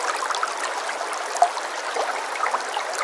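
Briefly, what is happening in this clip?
A small stream running over rocks.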